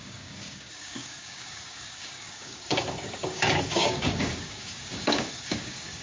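Aluminium cooking pot clattering and scraping on a gas stove's metal grate as it is set over the burner, with a few more knocks and a sharp clack near the end, after which the sound cuts off suddenly.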